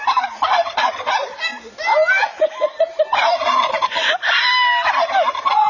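Poultry calling loudly, with many quick calls one after another.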